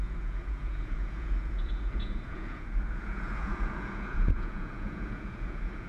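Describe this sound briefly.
Wind buffeting the microphone of a camera riding on a road bicycle, with a steady low road rumble and traffic passing alongside.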